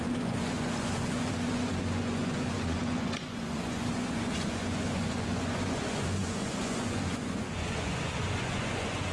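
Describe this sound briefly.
Police WaWe 10000 water cannon truck firing its high-pressure jet: a loud steady rush of spraying water over the low hum of the truck's engine and pump.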